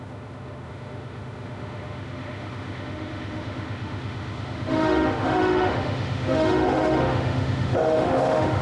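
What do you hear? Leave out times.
An approaching CSX GE ES44AH diesel locomotive's engine rumble grows steadily louder. Its multi-chime air horn sounds four blasts, long, long, short, long.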